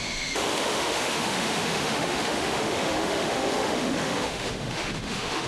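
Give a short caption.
F-35B Lightning II hovering for a vertical landing, its F135 jet engine and lift fan giving a loud, steady roar.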